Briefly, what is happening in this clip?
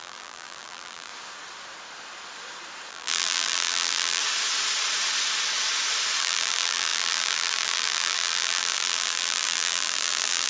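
Snowmaking lances hissing steadily as they spray water and compressed air to make snow.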